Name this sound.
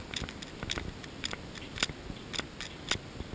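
clicks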